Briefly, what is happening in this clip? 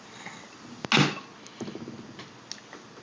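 A plastic spoon knocking against a cereal bowl.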